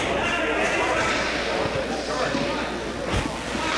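Ice rink ambience during a stoppage in play: faint distant voices and chatter echoing in a large arena over a steady low hum.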